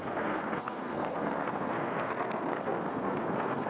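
Steady wind blowing across the microphone, an even rushing noise, mixed with surf washing onto a sandy beach.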